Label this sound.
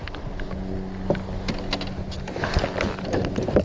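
fishing gear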